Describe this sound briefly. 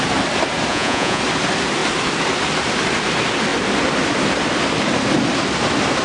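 Muddy flash-flood water from a swollen monsoon stream rushing through a street: a loud, steady rushing.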